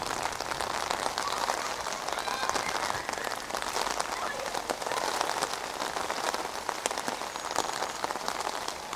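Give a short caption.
Rain pattering on wet pavement and on an umbrella overhead, a steady hiss of drops.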